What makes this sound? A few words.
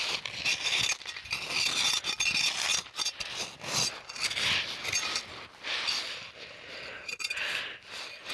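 snow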